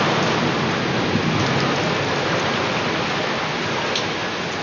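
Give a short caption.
Heavy downpour: dense rain pouring steadily onto roof tiles, with fine drop ticks throughout.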